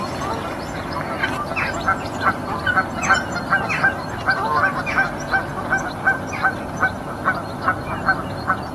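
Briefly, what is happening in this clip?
Geese honking.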